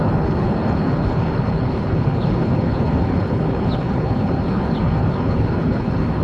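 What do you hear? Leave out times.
Steady machinery drone from the departing roll-on roll-off car carrier, its engines and ventilation fans heard across the harbour, with several thin held tones over a low rumble.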